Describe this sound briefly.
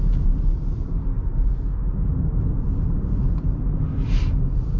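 Steady low road and engine rumble heard inside the cabin of a Genesis SUV on the move.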